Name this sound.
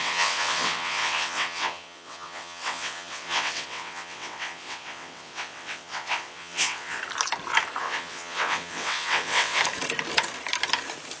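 meat grinder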